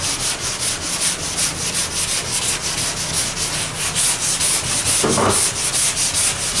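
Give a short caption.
Hand block sanding of epoxy primer on a car hood.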